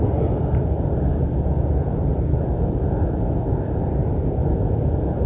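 Steady background noise: a low rumble with a faint, high-pitched whine held above it.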